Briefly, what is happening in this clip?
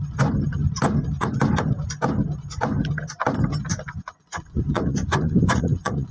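Claw hammer driving nails into the wooden planking and frames of a boat hull, quick repeated blows in runs with short pauses between them.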